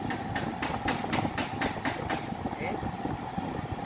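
Film trailer soundtrack played by the Android head unit through the car's speakers: a rhythmic ticking at about four beats a second that stops about two seconds in, with the engine idling underneath.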